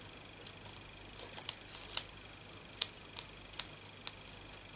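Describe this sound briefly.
Light, irregular clicks and taps of fingers handling tiny cardstock hexagons and pressing them onto a paper card panel, about fifteen short sharp ticks spread over a quiet background.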